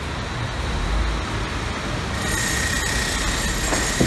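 Steady outdoor background noise of passing street traffic with a low rumble, and a faint steady high whine joining about halfway through.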